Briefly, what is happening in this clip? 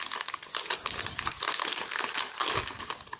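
Small plastic sachets of bait pellets crinkling as they are handled and shuffled in the hands: an irregular run of crackles.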